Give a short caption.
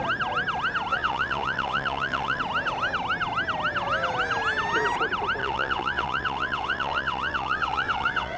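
Fire engine sirens sounding together.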